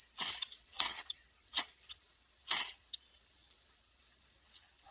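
A half-inch Bayite ferrocerium rod scraped hard with its striker to throw sparks, about five quick rasping strikes roughly a second apart, over a steady high-pitched insect drone.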